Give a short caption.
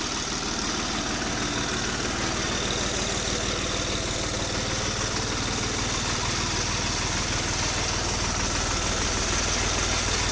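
New Holland 3630 tractor's three-cylinder diesel engine running steadily at low revs as the tractor drives slowly.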